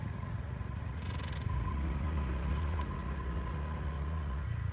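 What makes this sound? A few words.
scooter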